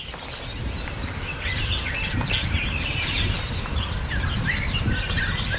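Many small birds chirping at once, a dense chorus of short, quick, high calls over a steady low rumble, fading in over the first second.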